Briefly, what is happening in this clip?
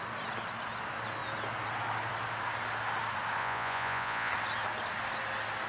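Outdoor ambience of many small birds chirping: short high calls scattered throughout, over a steady hiss and a low, even hum.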